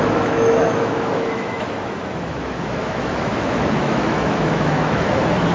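Busy city street traffic: a steady rush of cars and buses passing.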